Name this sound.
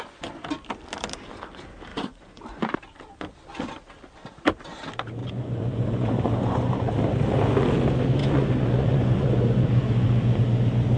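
car engine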